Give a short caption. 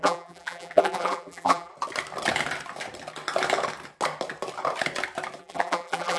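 Speed Stacks plastic sport-stacking cups clattering on stack mats as they are rapidly stacked up and down. The fast clicks come in quick runs separated by brief pauses.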